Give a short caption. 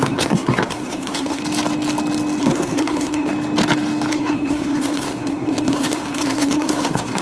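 Clear plastic product wrappers crinkling and rustling as they are handled, with irregular small clicks and taps. A faint steady hum runs underneath.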